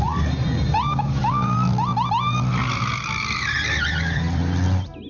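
A car engine running steadily under a string of short rising squeals. The sound cuts off about five seconds in.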